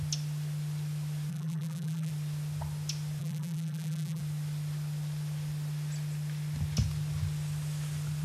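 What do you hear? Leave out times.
A steady low hum.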